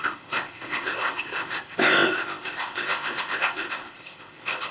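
Rapid rhythmic scraping and rubbing of hands working at a kitchen counter, with one loud clatter about two seconds in.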